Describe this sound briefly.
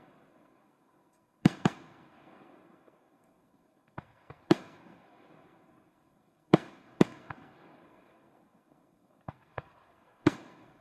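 Fireworks display.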